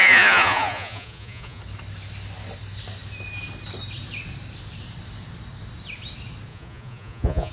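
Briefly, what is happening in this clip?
Electric hand mixer beating egg whites in a glass bowl.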